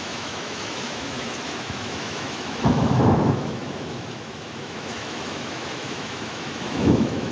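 Steady hiss of heavy rain and floodwater running down a flooded street, broken by two brief, louder low rumbles, one about two and a half seconds in and one near the end.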